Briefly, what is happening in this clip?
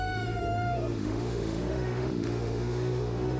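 Dirt bike engine running hard, its pitch wavering up and down as the throttle opens and closes.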